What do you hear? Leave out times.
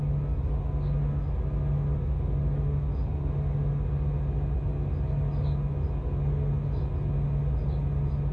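Electric locomotive running alone, heard from its cab: a steady low rumble with a hum that swells and fades in a slow regular beat, and faint high ticks now and then.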